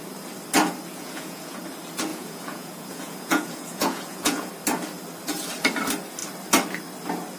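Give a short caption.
Metal utensil clicking and tapping irregularly against a wire mesh frying basket as dried coconut slices are stirred in hot oil, over a faint steady hiss of oil frying.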